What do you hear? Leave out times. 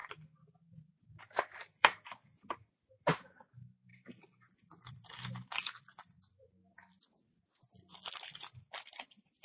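Trading card packs being opened and handled: wrappers tearing and crinkling, and cards clicking and sliding against each other as they are flipped through, in a string of sharp clicks and rustles.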